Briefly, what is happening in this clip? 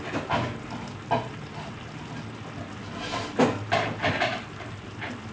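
Steady sizzling of a pan of pumpkin and chicken cooking on a gas stove.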